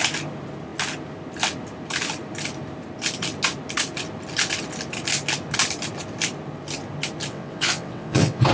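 Dayan Lunhui 3x3 puzzle cube being turned by hand: quick plastic clicks and short rasps of layers turning, in irregular bursts, with two louder knocks close together near the end.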